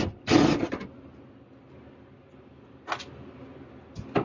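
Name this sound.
cordless drill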